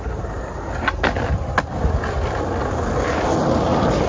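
Skateboard wheels rolling steadily over concrete pavement, heard close to the ground, with two sharp clicks a little past a second in and just before two seconds.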